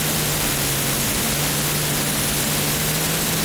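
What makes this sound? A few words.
jet engine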